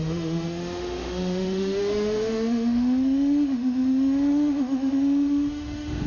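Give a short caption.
2007 Kawasaki ZX-6R inline-four at high revs through an Akrapovič Evolution exhaust, heard onboard with wind rush.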